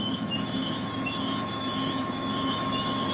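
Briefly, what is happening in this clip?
BNSF freight train cars rolling past: a steady rumble of wheels on rail, with a high wheel squeal broken into rapid repeated chirps and a steady lower whine.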